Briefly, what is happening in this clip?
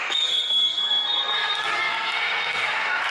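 Volleyball being played in a large gym: voices of players and spectators calling and shouting, cut by a handful of sharp slaps of the ball being hit and bouncing.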